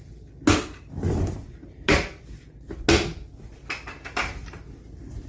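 Plastic lid being pressed and snapped down onto a 5-gallon plastic bucket: four loud, sharp knocks about a second apart, then a few quieter ones.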